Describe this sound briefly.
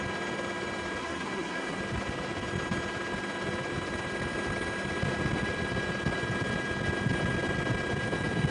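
Helicopter in flight heard from inside the cabin: a constant rotor and engine drone with several steady high-pitched whines.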